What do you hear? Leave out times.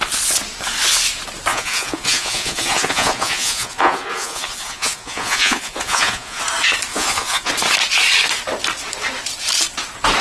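A sheet of white paper rustling and crinkling as hands fold it into a paper airplane and press the creases flat, in a steady string of short, sharp crackles.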